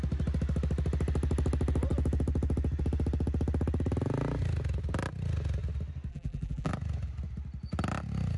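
Honda CBR250R single-cylinder engine breathing through an aftermarket Akrapovic-style slip-on muffler, idling with an even, fast-pulsing exhaust note. About halfway through it is revved up and down several times.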